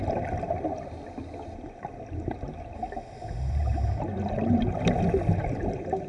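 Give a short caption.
Scuba breathing heard underwater: a short hiss from the regulator on each inhalation.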